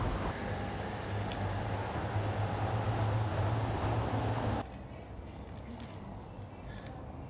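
City street traffic noise with a steady low engine hum, which cuts off abruptly about four and a half seconds in to a quieter street background with birds chirping and a few light clicks.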